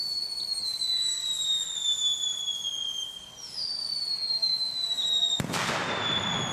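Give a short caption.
Screaming Eagle whistle fireworks whistling, two long high whistles one after the other, each slowly falling in pitch.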